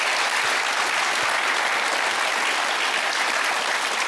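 An audience applauding: a sustained round of clapping that eases off slightly toward the end.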